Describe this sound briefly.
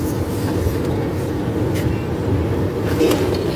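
Steady rumble of a car driving, with road and wind noise heard from inside the vehicle.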